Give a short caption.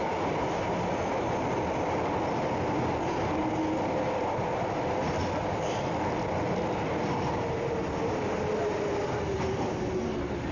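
Osaka Subway 70 series linear-motor train running through the tunnel, heard from inside the car: a steady rumble and wheel noise with the whine of its Mitsubishi GTO-VVVF inverter.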